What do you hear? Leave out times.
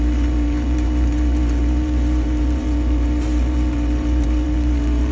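Sachet counting machine running.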